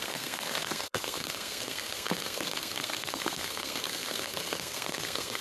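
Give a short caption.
Rain falling.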